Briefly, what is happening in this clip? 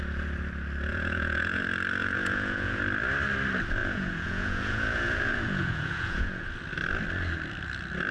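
Motocross dirt bike engine revving up and falling back again and again as the rider accelerates, shifts and brakes around the track, heard from a helmet-mounted camera with steady wind rush. Occasional sharp thumps and clatters cut through.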